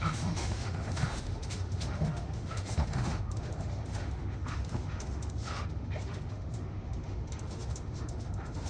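Dogs panting and moving about as they play, with frequent light clicks and taps.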